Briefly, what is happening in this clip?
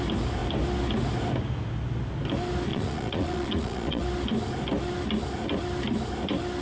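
Desktop inkjet printer printing a page.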